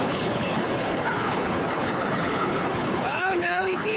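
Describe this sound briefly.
Steady, loud game-room din: a continuous rumble and clatter of arcade and crowd noise.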